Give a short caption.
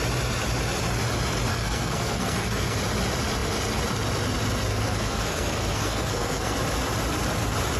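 Fountain jets splashing into a pond.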